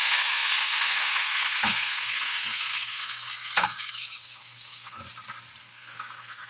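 Chopped onions dropped into hot oil in a stainless steel pan, sizzling loudly at once; the sizzle eases after about four seconds while a wooden spoon stirs them, knocking against the pan several times.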